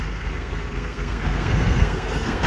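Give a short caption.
A concrete poker vibrator's motor runs steadily as its head is worked through wet concrete.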